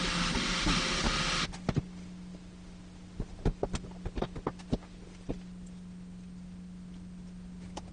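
A small electric motor, likely a power string winder on the guitar's tuners, buzzes steadily for about two seconds and cuts off sharply. A run of light clicks and taps from handling the guitar follows, over a steady low electrical hum.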